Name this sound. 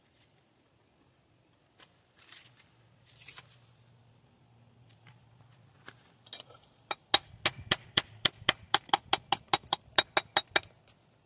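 tapping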